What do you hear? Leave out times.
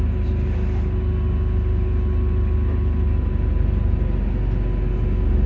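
Volvo hybrid bus running, heard from inside the passenger saloon.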